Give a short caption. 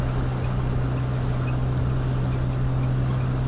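Jeep Cherokee XJ's engine running steadily at low speed as it wades through a flooded dirt road, with water washing around the tyres.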